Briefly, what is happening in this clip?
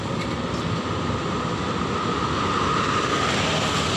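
Road traffic on a multi-lane road: a steady wash of tyre and engine noise.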